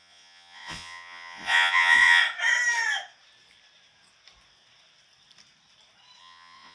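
A rooster crowing once, a call of about a second and a half with a falling final note, starting about one and a half seconds in. A few dull chopping knocks sound just before and under it as chicken is cut up.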